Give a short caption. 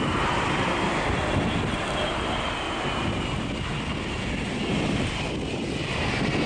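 Jet engines of an Airbus A380 on landing, a steady engine noise with a faint high whine.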